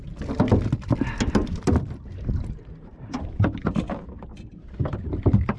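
Irregular knocks, clatters and thumps of a freshly landed school mackerel being handled on a boat's deck and laid on a plastic ice box lid, in two busy clusters with a quieter gap around the middle.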